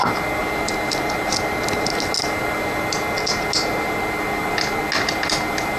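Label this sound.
clicks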